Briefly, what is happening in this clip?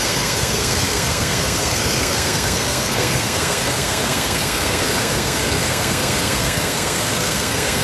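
Waterfall and its rocky cascades rushing steadily, an even roar of falling water at constant loudness.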